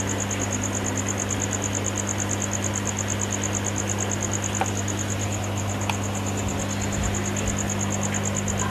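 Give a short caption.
Hot air rework station blowing steadily on a laptop motherboard to melt the solder under a MOSFET for removal, with a low steady hum. A steady high, fast-pulsing trill runs over it.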